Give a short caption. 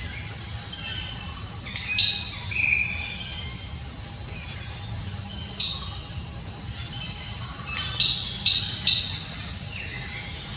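Insects trilling in a steady, high-pitched drone.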